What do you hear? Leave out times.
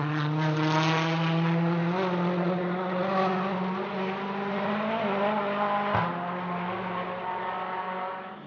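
Volvo S60 Polestar TC1 touring car's turbocharged 1.6-litre four-cylinder engine at racing speed.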